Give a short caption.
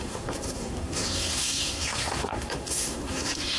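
Paper pages of a bound journal being turned by hand, one after another.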